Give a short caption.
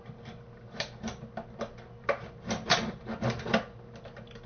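Stiff plastic packaging being wrestled open: irregular crackling, clicking and creaking of hard plastic.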